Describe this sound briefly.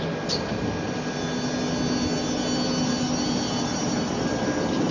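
DUEWAG GT8 Stadtbahn light-rail car braking to a stop, its traction motor whine falling in pitch. It stands with a steady hum and a few clicks and short hisses.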